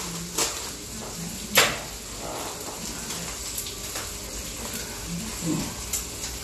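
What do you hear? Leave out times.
Plastic bag of broccoli rustling and crinkling as it is handled and cut open.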